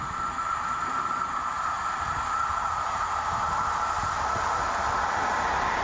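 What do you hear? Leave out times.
EU44 electric locomotive hauling an express passenger train, approaching at speed: the rushing rail and wheel noise grows steadily louder.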